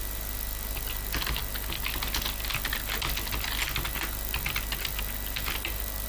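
Typing on a computer keyboard: a quick run of faint key clicks that starts about half a second in and stops shortly before the end, over a low steady hum.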